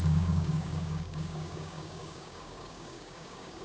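A deep low rumble, loud for the first second and a half, then fading away.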